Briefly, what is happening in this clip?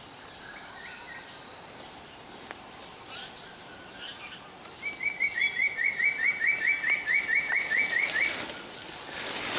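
Forest ambience: a steady high insect drone.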